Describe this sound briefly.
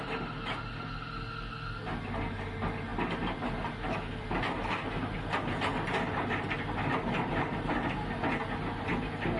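Tata Hitachi crawler excavator at work: its diesel engine runs steadily while the bucket and arm give frequent clanks and knocks.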